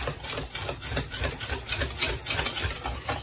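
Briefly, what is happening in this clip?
Wire whisk beating flour-and-water batter in a stainless steel bowl.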